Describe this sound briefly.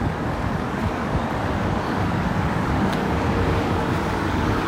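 Steady low hum and rumble of a motor vehicle, heard through outdoor background noise.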